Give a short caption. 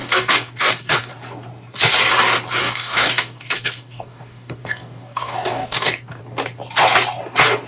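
Close-up crunching and chewing of mouthfuls of powdery shaved ice, a dense crackle in runs, with a red plastic spoon scraping and scooping the ice on a plate.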